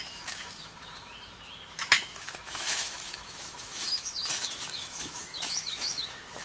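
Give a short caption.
Footsteps crunching and rustling through dry fallen leaves as a steel fence post is carried and stood in a hole, with scattered knocks.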